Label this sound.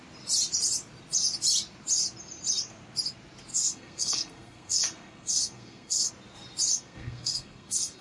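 sparrow chick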